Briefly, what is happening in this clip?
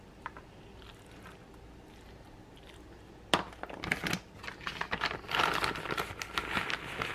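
Plastic spoon scraping and knocking against a disposable aluminium foil pan as macaroni and cheese is stirred: scattered clicks and scrapes.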